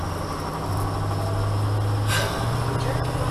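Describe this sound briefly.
Motorhome engine heard from inside the cab, droning low as the rig pulls away and gathers speed.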